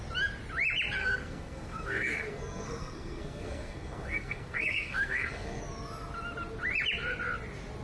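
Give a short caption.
Cockatiel singing.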